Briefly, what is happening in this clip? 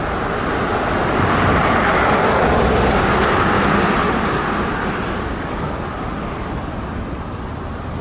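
Road traffic noise: a car passes.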